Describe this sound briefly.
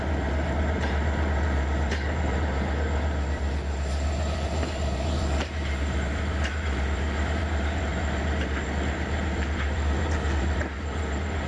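Passenger train carriages rolling slowly past on the adjacent track, close by. A steady low drone runs under it, with a couple of brief wheel knocks.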